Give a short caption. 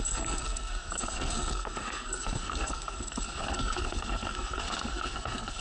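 Wheelchair rolling over uneven pavement, its wheels and frame rattling and clicking irregularly, over a steady high hum.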